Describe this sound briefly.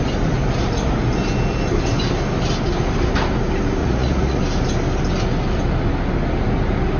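Cabin noise inside a Linkker LM312 electric bus under way: a steady low rumble of road and running noise with a faint even hum, light rattles, and a few brief faint high-pitched tones.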